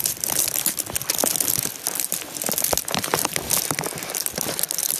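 Footsteps in deep fresh snow, with irregular crunching and crackling and soft low thumps as the feet press down.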